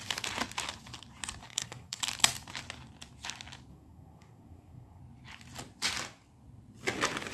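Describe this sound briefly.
Jewellery packaging crinkling in irregular bursts as it is handled and opened, with short quiet gaps.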